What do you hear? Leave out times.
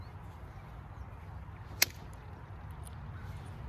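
Copper-tipped knapping tool working a piece of creek flint, sharp clicks as flakes come off the stone.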